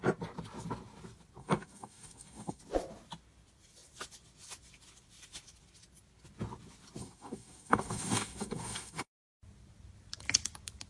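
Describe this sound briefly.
A knife cutting through a crumbly green soap block with soft crackles and scrapes.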